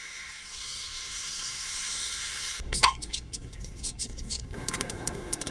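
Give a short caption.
Mi beard trimmer's electric motor buzzing steadily.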